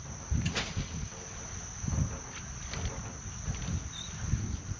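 Wind buffeting the microphone in irregular low gusts, over a steady high-pitched insect trill from crickets in the shoreline grass. A couple of short sharp clicks, about a second in and near three seconds.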